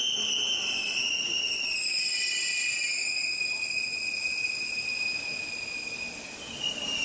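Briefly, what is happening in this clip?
Electric commuter train at a station.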